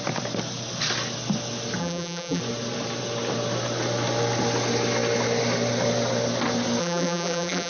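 Pool water lapping and gurgling around an inflatable raft as it moves, with a few light knocks early on and about six and a half seconds in, over a steady low hum.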